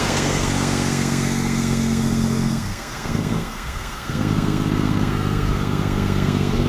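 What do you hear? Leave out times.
Kenworth C509 heavy-haulage truck's diesel engine pulling a heavy load and working up through the gears.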